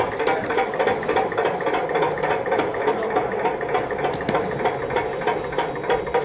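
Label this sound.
model crane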